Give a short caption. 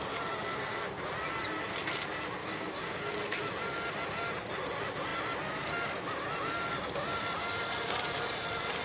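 Paper RC boat's 540-class electric motor and air-blown propeller running steadily with a buzz like a bee or fly, its pitch wavering slightly.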